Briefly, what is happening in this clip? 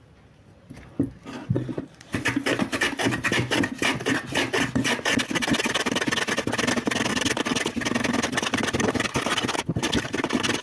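A frozen block of coconut-milk ice-cream mix being scraped quickly back and forth over the metal blade of a wooden hand grater, in several runs of fast strokes separated by brief pauses.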